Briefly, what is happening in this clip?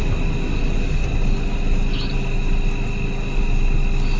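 Car engine running steadily with low road rumble, heard from inside the car, with a few faint clicks.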